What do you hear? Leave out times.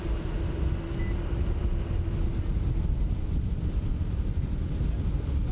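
Sisu Nasu tracked carrier's engine running steadily under way, loud inside a cab that still lacks its insulation and sound deadening.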